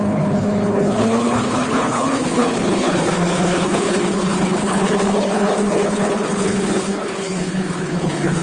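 A pack of mini stock race cars running together on a dirt oval, their engines blending into a steady drone. Between about one and three seconds in, several engine notes rise and fall as cars throttle up.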